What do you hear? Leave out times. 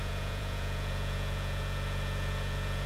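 Mitsubishi Lancer Evolution VIII's turbocharged 4G63 four-cylinder engine idling steadily, freshly started after an oil cooler replacement.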